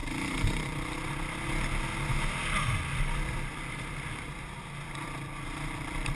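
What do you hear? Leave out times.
Honda CRF450X dirt bike's single-cylinder four-stroke engine, heard from an onboard camera, revving up and down as the throttle is opened and closed over a rough dirt trail.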